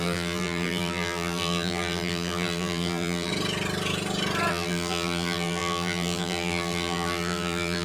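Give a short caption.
Fishing boat's engine running at a steady speed, a constant low hum.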